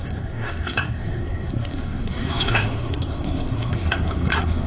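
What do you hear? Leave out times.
Raw chicken breasts being handled on a wooden cutting board.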